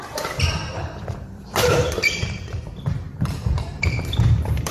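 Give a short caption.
Badminton doubles rally in a large hall: repeated sharp racket strikes on the shuttlecock and thuds of footfalls on the wooden court floor, with short shouts among the players.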